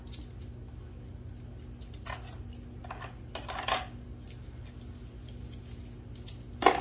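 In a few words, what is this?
metal fittings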